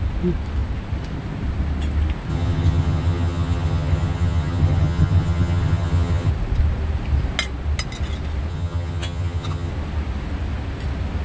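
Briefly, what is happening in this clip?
Spoons clinking against plates a few times as two people eat.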